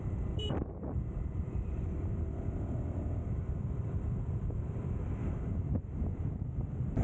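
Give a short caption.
Motorcycle riding at road speed, heard from the rider's seat: a steady low rumble of engine and wind.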